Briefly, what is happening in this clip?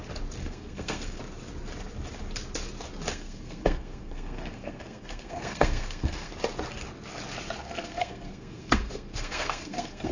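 Football trading card packs being ripped open by hand: wrappers crinkling and tearing, with irregular clicks and taps as cards are handled.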